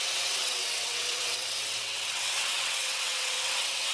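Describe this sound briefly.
Angle grinder with a wire cup brush running continuously, scrubbing rust off a steel flywheel and a prop shaft flange. A steady motor whine sits over the hiss of the wire bristles, and its pitch sags briefly a few times under load.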